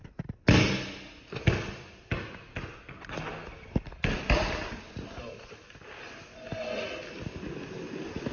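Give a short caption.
Hard plastic rear wheels of a drift trike rolling and sliding on a concrete floor, a rough rumble that rises and falls, with several sharp thumps and indistinct voices in an echoing room.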